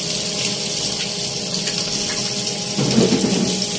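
Mudskippers (nivti) frying in hot oil on a tawa: a steady sizzle, the fish nearly done.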